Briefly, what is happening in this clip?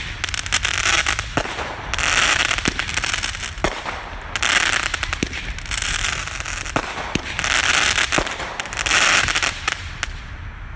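Red Rhino 'Coco Loco' fireworks cake firing shot after shot.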